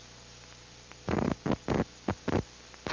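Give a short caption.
Steady electrical hum and hiss of an old film soundtrack over black leader.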